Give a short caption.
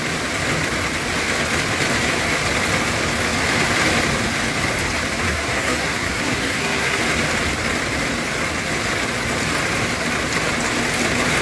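Steady, fairly heavy rain falling on trees and roofs, an even hiss that holds without a break.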